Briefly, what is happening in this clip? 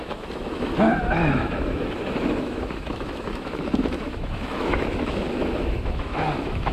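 Mountain bike riding a rough trail: tyres rolling over gravel and rock with a steady surging noise, wind rumbling on the microphone, and occasional sharp knocks from the bike.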